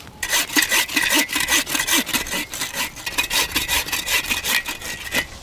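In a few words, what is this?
hand saw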